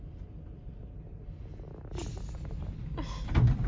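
Steady low rumble inside a parked vehicle, then about two seconds in a door opens and outside noise comes in, with a few clicks and a heavy thump near the end as a child climbs in.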